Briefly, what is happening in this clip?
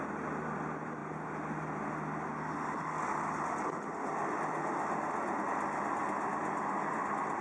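SNCF X 72500 diesel railcar pulling away from a stop, its diesel engines running hard as it accelerates past.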